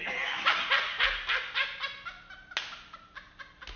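Hearty laughter in quick repeated ha-ha pulses, loudest in the first two seconds and then fading, with one sharp smack a little under three seconds in.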